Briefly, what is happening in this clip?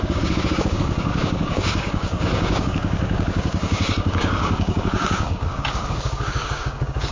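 Enduro motorcycle engine running on a trail ride, revving up and falling back again and again.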